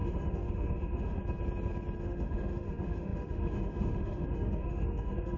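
UH-60 Black Hawk helicopter heard from inside the cabin in flight: a steady low rumble of rotor and turbine engines with a steady whine over it.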